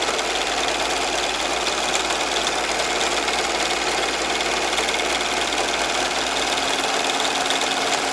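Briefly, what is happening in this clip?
Singer four-thread overlock (serger) machine running at a steady speed, stitching through sequined fabric.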